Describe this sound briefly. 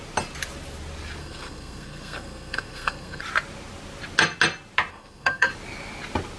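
Scattered clinks and taps of a spoon, a glass bowl and a granola jar as a bowl of yogurt and granola is put together.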